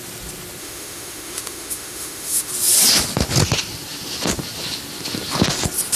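Handling noise from a phone being moved: a short rustle about two and a half seconds in, then several sharp taps and knocks over the following three seconds.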